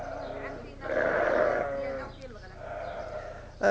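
Sheep bleating, three separate wavering bleats, the loudest about a second in. A man's voice starts just at the end.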